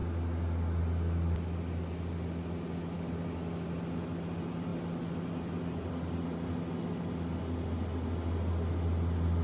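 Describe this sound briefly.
Cabin drone of a Viking DHC-6-400 Twin Otter's two Pratt & Whitney PT6A turboprops in flight.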